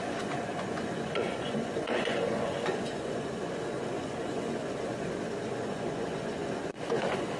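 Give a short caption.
Metal spoon stirring and knocking against a steel bowl of melting chocolate, sugar and margarine set over a pot of hot water, in scattered irregular clinks over a steady background hiss.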